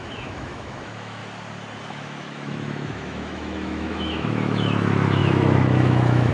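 An engine running steadily, starting up about a second in and growing louder through the second half, with a few short bird chirps over it.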